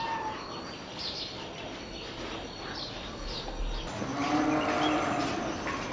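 A farm animal lets out one drawn-out call about four seconds in, with small birds chirping around it.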